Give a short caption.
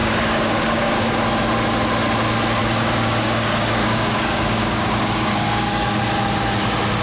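Bizon Super Z056 combine harvester threshing rapeseed: its diesel engine and threshing machinery run steadily under load in one loud, continuous drone.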